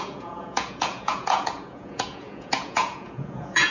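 Metal spoon clicking and tapping against a glass bowl as corn is scooped out onto a plate: a dozen or so sharp, irregular clinks. A brief murmur of a voice near the end.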